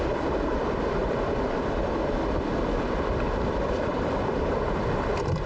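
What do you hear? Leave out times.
Shallow stream water rushing steadily over rocks, close and loud.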